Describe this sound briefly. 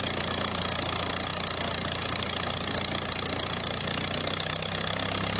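Antique biplane's piston engine running steadily with its propeller turning.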